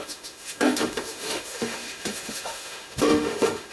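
Stamped metal inner well of a Crock-Pot slow cooker knocking and scraping against the base housing as it is handled. There are a few clanks that ring briefly, the loudest about three seconds in.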